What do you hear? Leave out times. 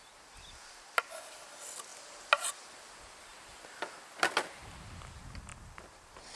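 Kitchen knife chopping green capsicum on a wooden chopping board: irregular sharp knocks of the blade hitting the board, some in quick runs.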